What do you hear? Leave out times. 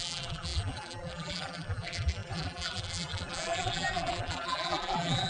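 Basketball bouncing and dribbling on a hardwood gym floor, with footfalls, brief high sneaker squeaks now and then, and indistinct voices of players and spectators, all echoing in a large hall.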